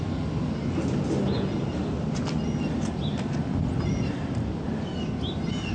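Small birds chirping outdoors: short high calls every second or two over a steady low background hum, with a few faint clicks.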